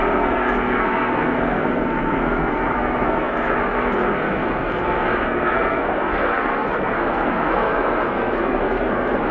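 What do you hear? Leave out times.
Airbus A350-900's Rolls-Royce Trent XWB turbofans spooling up.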